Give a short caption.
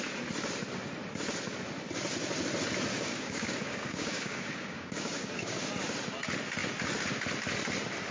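Repeated bursts of automatic gunfire, loud and rapid, in several long volleys with brief lulls between them.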